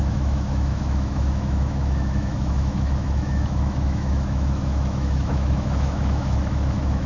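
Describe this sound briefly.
Heavy truck's diesel engine running steadily at an even, low idle-like pace.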